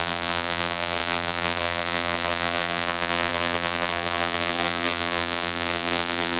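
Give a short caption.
Small river flowing.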